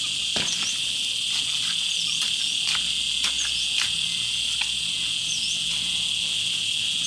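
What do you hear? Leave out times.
Steady high-pitched chorus of insects.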